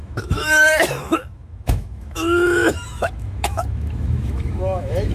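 A man groaning and coughing with raw egg in his mouth, in a few loud wordless bursts, with a sharp click about two seconds in. A low rumble of a passing vehicle builds toward the end.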